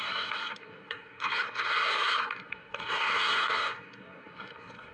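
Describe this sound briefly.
Small electric gear motors of a homemade model combine harvester whirring in repeated start-stop bursts as the radio remote's buttons are pressed.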